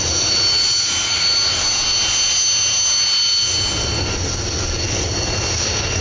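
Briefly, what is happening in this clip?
Su-25 attack jet's turbojet engines whining and rumbling after landing.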